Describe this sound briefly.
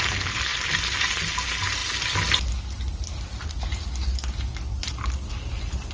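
Tempering of mustard seeds, urad dal, dry red chillies and curry leaves sizzling in hot sesame oil in a non-stick pan, stirred with a wooden spatula.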